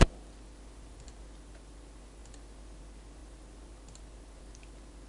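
A single sharp computer mouse click under half a second in, as a drawing tool is selected, followed by low room tone with a few faint ticks.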